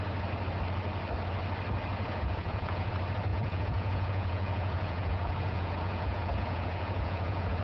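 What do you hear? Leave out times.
A steady low hum under a constant hiss, with a few faint clicks: the background noise of the recording.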